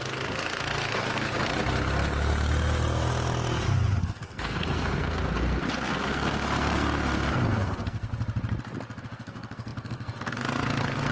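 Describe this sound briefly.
ATV engine pushing snow with a front-mounted plow, surging up and easing off over and over as the machine works back and forth.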